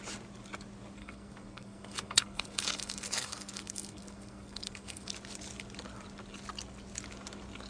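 Biting into and chewing a slice of pepperoni pizza, close to the microphone. A cluster of crisp crunches comes about one and a half to three seconds in, followed by scattered quieter chewing clicks, over a steady low hum.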